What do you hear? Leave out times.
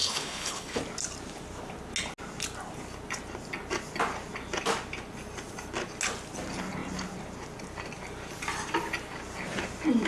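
Close-up eating sounds: chewing gimbap and dongchimi radish, with chopsticks and a spoon clicking against the plate and bowl.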